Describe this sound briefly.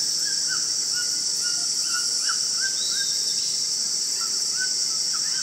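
Rainforest evening chorus: a steady high-pitched insect drone.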